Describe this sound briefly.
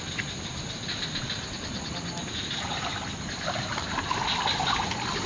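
Water trickling and dripping in the rain, a steady wet hiss with faint scattered clicks.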